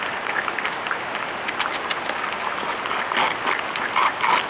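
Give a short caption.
Beaver gnawing a cottonwood trunk.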